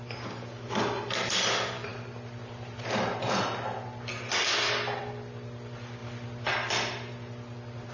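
Steel clamp and workpieces knocking against a steel vise and jig as they are handled, about six separate clanks with a short ring, over a steady electrical hum.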